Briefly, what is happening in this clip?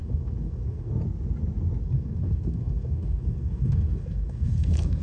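Mazda all-wheel-drive car driving on a rough road: a steady low rumble, with a few sharp knocks and clunks from bumps.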